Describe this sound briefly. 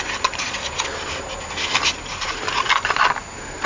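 Stiff 240 gsm card being folded and creased by hand along scored lines: faint, irregular crackles, rustles and small taps of the paper.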